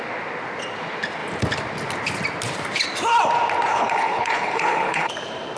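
Table tennis ball clicking off bats and table in a fast rally, a sharp tick every fraction of a second. About three seconds in, a loud drawn-out voice cuts in and holds for about two seconds while a few more ball ticks sound.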